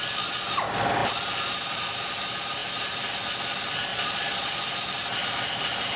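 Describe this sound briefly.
Die grinder spinning a burr and cutting metal inside an aluminum cylinder head's exhaust port: a steady high whine with grinding noise.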